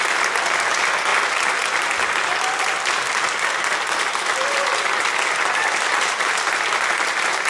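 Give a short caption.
Audience applauding, starting all at once and holding steady.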